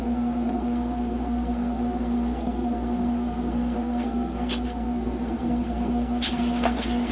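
Steady low hum of room tone, with a few faint clicks and rustles in the second half.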